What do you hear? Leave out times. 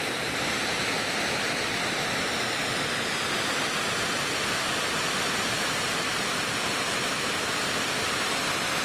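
Small river waterfall: water pours over low, stepped rock ledges and churns into white foam below, a steady, unbroken rush.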